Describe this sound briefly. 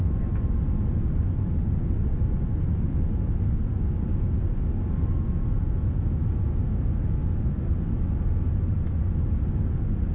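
Cabin noise inside a Boeing 787-9 airliner: a steady low rumble, with a few faint steady tones above it.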